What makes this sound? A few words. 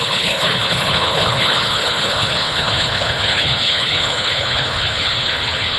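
jet airliner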